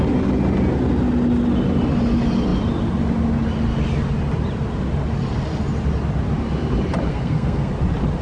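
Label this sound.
engine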